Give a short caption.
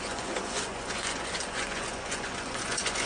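Bubble-lined paper mailing envelope and a clear plastic bag rustling as the bag is drawn out by hand, soft and continuous.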